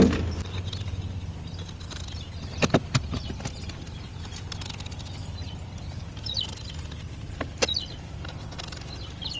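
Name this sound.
tractor wheel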